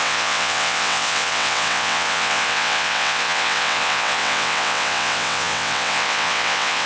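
Heavy downpour in a thunderstorm, a loud, steady, dense hiss of rain pouring onto the ground and standing water, heard from under a corrugated metal porch roof.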